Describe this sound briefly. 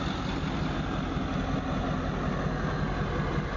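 Pickup truck engine idling steadily under a constant rushing hiss.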